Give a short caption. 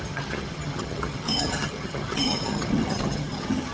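Metal spoon clinking and scraping against a porcelain plate as food is scooped up. The clinks are irregular and sharp, each with a short ring.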